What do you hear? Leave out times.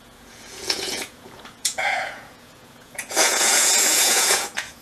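A person slurping jjamppong broth straight from the bowl: a few short sips.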